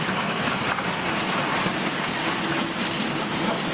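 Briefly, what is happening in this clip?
Southern Railway Bulleid Battle of Britain class steam locomotive 34067 Tangmere approaching and running past with its train.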